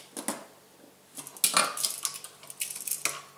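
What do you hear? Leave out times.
Clicks, scrapes and small rattles of a plastic Bryant USB charger duplex receptacle and its stiff house wires being handled and fitted.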